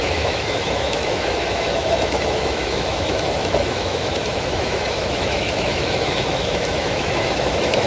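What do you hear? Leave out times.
G-scale model intermodal train of double-stack container well cars rolling past on garden track: the steady running noise of its wheels on the rails.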